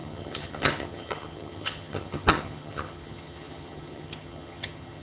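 A run of sharp clicks and light knocks from handling hard objects: about seven over two and a half seconds starting half a second in, then two fainter clicks near the end.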